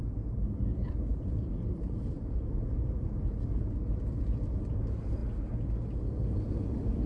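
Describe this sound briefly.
Mitsubishi Pajero SUV driving, a steady rumble of engine and tyres on the road.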